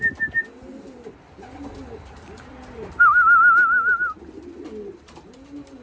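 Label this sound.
pigeon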